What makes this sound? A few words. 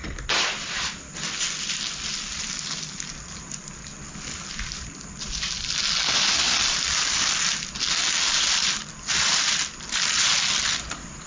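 plastic bag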